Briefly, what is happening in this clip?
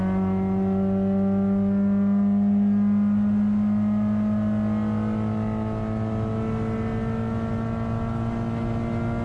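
Dacia Logan race car's engine heard from inside the cabin, held under hard load with the revs climbing slowly.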